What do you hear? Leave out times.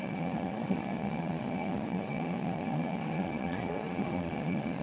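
Cabin noise inside a Mark 4 coach of an InterCity 225 train running at speed: a steady rumble of the wheels on the track with a thin steady whine over it, and occasional faint clicks.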